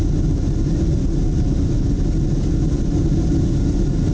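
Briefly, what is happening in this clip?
Boeing 777-200LR's GE90 turbofan engines at takeoff thrust, heard from inside the cabin over the wing: a loud, steady deep rumble as the airliner lifts off and climbs away.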